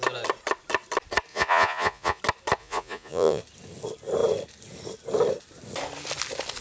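Stone roller worked over a red spice paste on a flat stone grinding slab. A fast run of sharp clicks gives way, about halfway through, to three slower grinding strokes about a second apart. Near the end, sliced onions crackle as they are tossed by hand in a pot.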